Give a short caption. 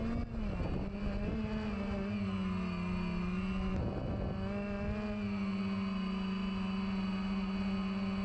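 DJI F450 quadcopter's four brushless motors and propellers buzzing steadily in flight, heard close up from the onboard camera.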